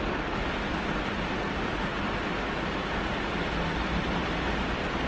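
Heavy rain falling on a vehicle's roof and windshield, heard from inside the cabin as a steady hiss, with a faint steady low hum underneath.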